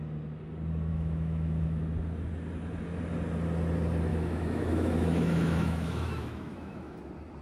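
Claas Xerion tractor towing a set of discs drives past on the road: a steady engine note with tyre noise that grows as it approaches, is loudest about four and a half to five and a half seconds in, then fades as it goes by.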